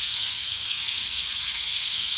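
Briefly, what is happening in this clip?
A large flock of birds in one tree, their many calls merging into a loud, steady, high-pitched chatter.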